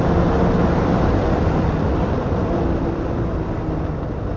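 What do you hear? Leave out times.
Porsche GT3's flat-six engine heard from on board, pulling hard through the gears with its pitch climbing in steps at each upshift.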